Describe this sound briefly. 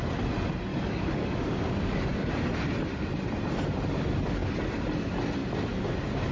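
A freight train's covered hopper and tank cars rolling past at close range. The wheels make a loud, steady rumble on the rails, with occasional sharp clicks at the rail joints.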